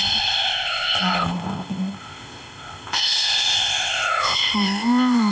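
Kitten meowing: three long, high-pitched meows, each sliding down in pitch, the last one wavering. A short low hum comes and goes underneath.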